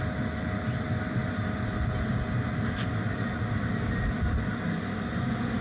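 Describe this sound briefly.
Honey bee colony buzzing as a steady low drone, disturbed as its comb is cut from the wall cavity.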